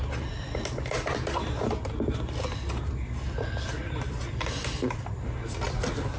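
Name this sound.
plastic doll part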